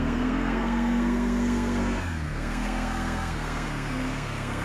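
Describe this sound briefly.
A four-wheeler (ATV) engine running hard while the ATV is ridden through deep snow. The engine revs up and drops back again and again, its pitch rising and falling as the throttle is worked.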